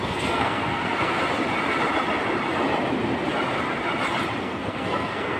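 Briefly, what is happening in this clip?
Freight wagons of a long train of high-sided open cars rolling past at close range, their wheels clattering over rail joints in a repeating, uneven rhythm. A high ringing squeal from the wheels comes and goes.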